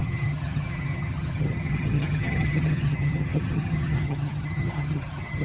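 Dump truck's reverse alarm beeping about twice a second over the loud, steady rumble of its diesel engine as the loaded truck backs up; the engine eases a little about four and a half seconds in.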